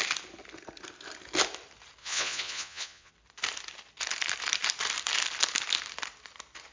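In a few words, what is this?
plastic bag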